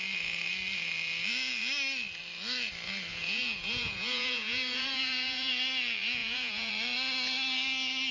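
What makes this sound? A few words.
RC truck engine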